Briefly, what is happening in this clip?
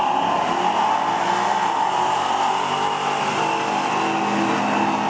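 A 1969 Chevy pickup running on nitrous and a Camaro accelerating flat out side by side down a drag strip. Their engines are loud throughout, and the pitch climbs as they pull away.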